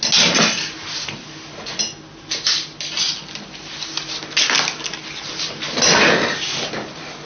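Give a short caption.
Irregular handling noises: scattered knocks and rustles as craft materials are moved about and picked up.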